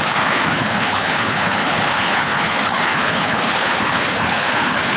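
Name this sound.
monster truck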